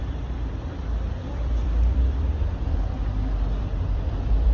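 Outdoor city ambience: a steady low rumble of road traffic around a station square, with no single event standing out.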